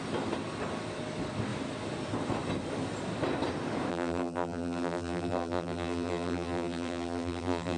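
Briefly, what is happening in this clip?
Gakunan Railway electric train pulling away and accelerating.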